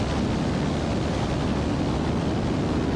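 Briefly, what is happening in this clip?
Light aircraft's propeller engine at takeoff power through the takeoff roll and climb-out, mixed with heavy wind noise on the wing-mounted camera in a steady, even rush.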